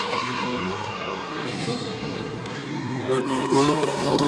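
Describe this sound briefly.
Muscle car engines revving hard with tyres squealing as the cars spin donuts.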